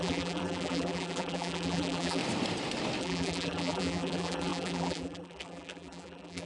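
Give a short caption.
Hail and rain drumming on a minibus's roof and windows, heard from inside the cabin as a dense patter of many small sharp hits.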